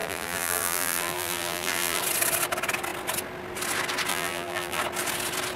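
Paintbrush bristles scrubbing a liquid finish into end-grain wood, in quick back-and-forth strokes with short pauses; faint.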